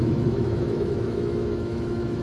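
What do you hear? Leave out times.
Electric motor and hydraulic pump of a horizontal scrap-metal baling press running with a steady hum.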